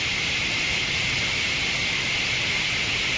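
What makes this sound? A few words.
ambient music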